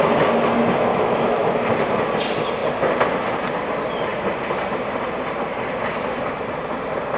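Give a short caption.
Melbourne W class tram running past on street track.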